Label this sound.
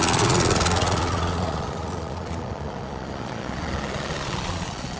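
auto-rickshaw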